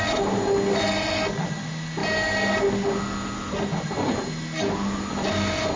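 Home-built CNC router running a carving pass: its stepper motors whine in tones that jump and change pitch every half second or so as the axes move and reverse, over a steady high whine from the spindle.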